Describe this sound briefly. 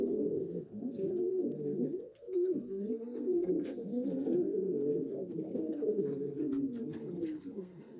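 Several domestic pigeons cooing at once, their low rising-and-falling coos overlapping without a break, with a few faint clicks among them.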